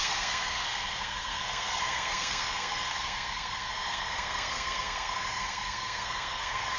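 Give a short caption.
Gravity-feed paint spray gun hissing as it sprays paint.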